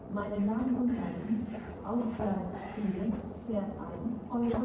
berlin südkreuz, elevators and escalators - escalator ground floor, train announcement